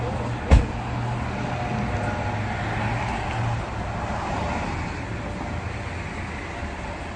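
A car door slams shut about half a second in, over the steady low hum of an idling patrol SUV and street traffic.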